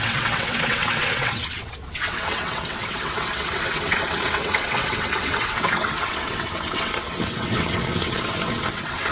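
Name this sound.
tap water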